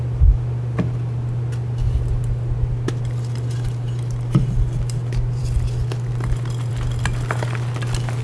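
Reformed gym chalk being snapped and crumbled by hand: dry, crunchy cracks and crackles as a chalk disc breaks in half and chunks crush between the fingers, with two dull thumps, one about half a second in and one near the end. A steady low hum runs underneath.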